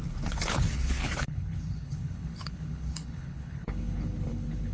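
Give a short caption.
A steady low hum.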